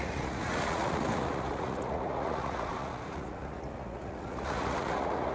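Wind rushing over the microphone of a hang glider in flight, a steady rush that swells twice, about half a second in and again near the end.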